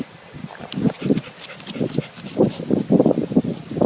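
Dachshund digging in dry dirt with its head down the hole, making a quick, irregular run of short low snorts and grunts, thickest and loudest over the last second and a half, with light scratching of dirt among them.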